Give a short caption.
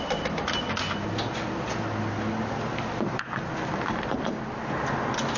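Gas pump nozzle handled at a boat's fuel filler: a series of sharp clicks and knocks over a steady low hum.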